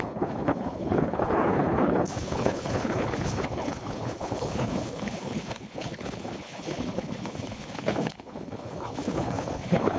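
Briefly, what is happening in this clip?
Wind buffeting a helmet-camera microphone on a mountain bike descending a dirt trail, with scattered knocks and rattles from the bike over rough ground.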